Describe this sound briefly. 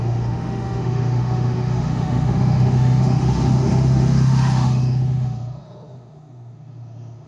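Ford 7.3 Powerstroke turbo-diesel V8 under load, towing a trailer with a mini excavator of about 12,500 lb.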